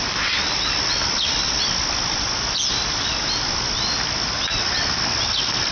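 Outdoor summer ambience: a steady high-pitched insect drone with short bird chirps scattered throughout. A single sharp click about four and a half seconds in.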